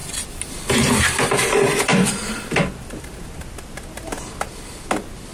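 Handling noise of a plastic syringe and the metal mechanism of an old stapler being worked together by hand: a rustling clatter with a sharp click about two seconds in, then a few scattered light ticks.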